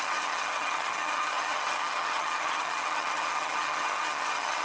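Handheld hair dryer running steadily on a dab of leather paint to dry it: an even rush of air with a constant motor whine.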